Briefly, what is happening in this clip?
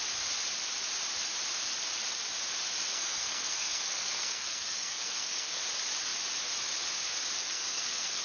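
Partly frozen waterfall pouring over icy ledges: a steady rush and hiss of falling water.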